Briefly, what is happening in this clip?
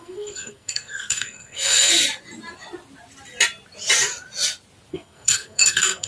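Spoon and fork clicking and clinking against a metal plate of chow mein in a scattered series of sharp taps, with a few short breathy sounds in between.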